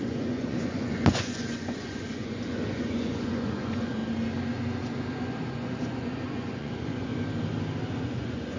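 Electric blower fan keeping an inflatable lawn decoration inflated, running with a steady hum, with one sharp click about a second in.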